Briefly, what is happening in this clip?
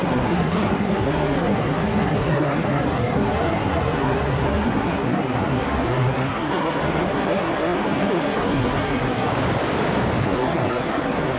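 Cave stream rushing steadily over rocks, a constant loud wash of water echoing in the cave passage.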